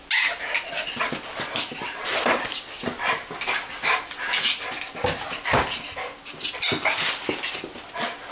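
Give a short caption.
Two dogs play-fighting: irregular scuffling and paw clicks on the rug and floor.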